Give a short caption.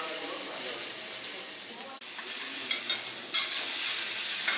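Food frying and sizzling on a teppanyaki steel griddle, a steady hiss broken by frequent clicks and scrapes of metal spatulas working on the hot plate.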